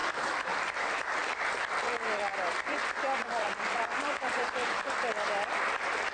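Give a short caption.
Theatre audience and cast applauding, a long, steady ovation of many hands clapping.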